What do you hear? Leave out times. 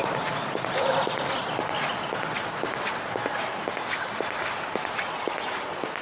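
Footsteps on a paved path.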